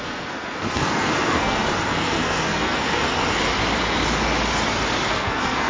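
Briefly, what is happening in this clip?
City buses running and moving off at bus stops and junctions, with engine hum, tyre noise and general road traffic, changing abruptly several times.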